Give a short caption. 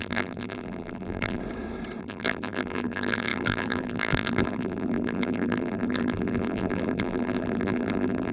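Bicycle ride recorded on a bike-mounted camera: steady road and traffic noise.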